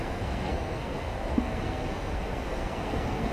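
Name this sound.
ocean surf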